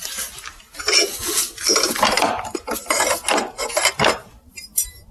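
Steel scraping and clattering as a mower blade and tools are handled at a bench vise: a run of irregular rough scrapes and knocks, the loudest around the middle, then a sharp click near the end.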